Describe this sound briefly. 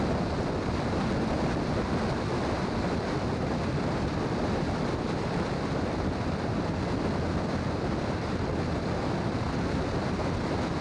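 Loud, steady wind rush and engine noise from a motorcycle cruising at highway speed, with wind buffeting the bike-mounted microphone.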